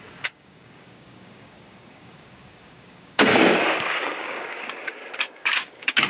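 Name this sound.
gunshot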